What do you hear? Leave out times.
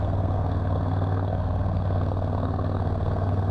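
Harley-Davidson Softail Standard's V-twin engine heard from the saddle as the bike accelerates.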